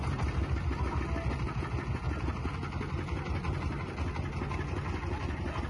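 Single-cylinder horizontal diesel engine of a mobile grain thresher running steadily, a rapid even chugging.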